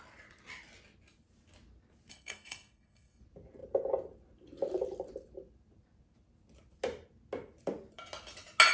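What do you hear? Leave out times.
Canned chickpeas and a little of their liquid tipped from a metal can into a glass bowl.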